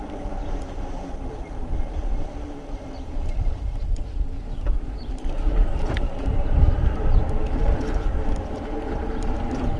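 Riding e-bike: wind buffeting the microphone and tyre rumble, with the electric motor whining in a stack of steady tones. The whine fades as the bike slows about a third of the way in, with a few light clicks, and comes back as it speeds up near the end.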